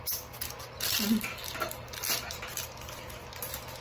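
A sharp plastic click from a phone holder clamp being handled, then soft rustling of the plastic wrap on the ring light's gooseneck arm.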